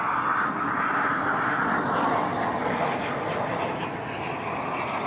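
Loud, steady engine noise of a small aerobatic aircraft flying a low pass, easing a little midway and rising again near the end.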